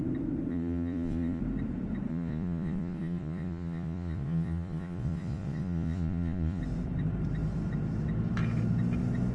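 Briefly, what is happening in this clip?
Car engine and road noise from a car driving on a town street, mostly low in pitch.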